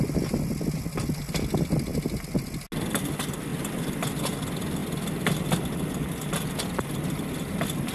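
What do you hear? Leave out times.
Steady rumbling and rattling of travel along a railroad track, with frequent sharp clicks over a constant low hum.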